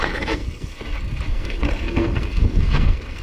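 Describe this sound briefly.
Mountain bike descending a rocky dirt trail, heard from a chest-mounted camera: tyres rumbling and the bike rattling over rock and loose dirt.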